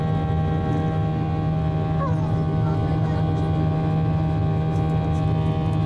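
Boeing 737 jet engines heard from inside the passenger cabin during the climb after takeoff: a loud, steady drone with a strong low hum and many steady whining tones above it.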